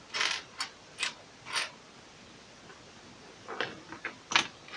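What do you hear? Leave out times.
Loose plastic LEGO bricks clicking and clattering as a hand rummages through a pile of pieces.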